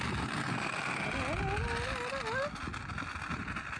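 A child's kick scooter rolling down a rough concrete ramp and onto tarmac, its small wheels giving a steady rolling noise that is loudest in the first two and a half seconds. About a second in, a voice gives one long wavering call that rises in pitch.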